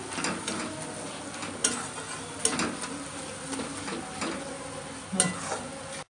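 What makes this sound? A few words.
frying food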